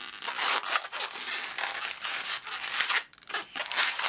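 A 260 latex modelling balloon rubbing and squeaking under the hands as it is bent and twisted into an ear loop, with a brief pause about three seconds in.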